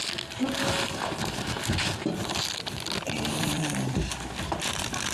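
Parchment paper rustling and crinkling as it is smoothed down over a neoprene wetsuit patch, with scattered sharp clicks and knocks of handling.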